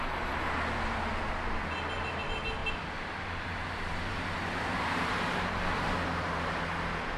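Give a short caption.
Road traffic: cars passing one after another, the noise rising and fading with each one.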